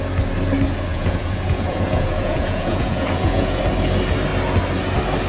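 Heavy vehicle engines running with a steady mechanical drone and low hum.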